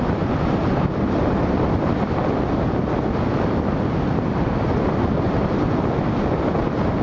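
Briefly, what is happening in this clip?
Steady wind buffeting on the microphone mixed with road and tyre noise from a vehicle driving at speed.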